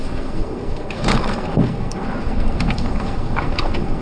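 A glass sliding balcony door on a cruise ship being slid open, with a few knocks and clicks about one and a half seconds in, over a steady rushing noise.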